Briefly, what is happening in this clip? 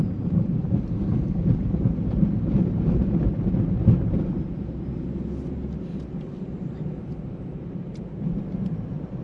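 Car driving along a road, heard from inside the cabin: a steady low rumble of engine and tyres.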